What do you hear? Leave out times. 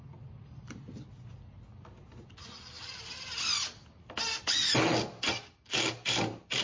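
DeWalt cordless driver driving screws into a 2x4 block.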